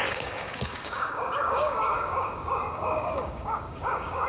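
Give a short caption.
Several owls hooting at a distance, their calls overlapping and running on one after another.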